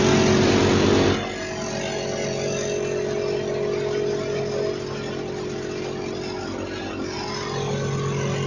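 Tractor-driven soybean thresher running steadily while threshing. It is louder for about a second and a half after a brief break in the sound near the start, then settles to an even running sound.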